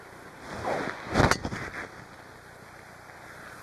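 Golf driver swung at full speed: a swish of the club through the air, then a sharp crack as the clubhead strikes the golf ball about one and a half seconds in.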